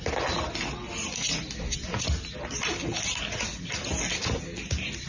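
Two pug puppies scuffling at a bowl on a kitchen scale: irregular light taps, scrapes and claw clicks on the bowl and the hardwood floor, with a few soft thumps.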